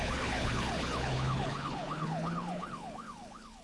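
Ambulance siren in a fast yelp, its pitch rising and falling about three times a second over a loud hiss.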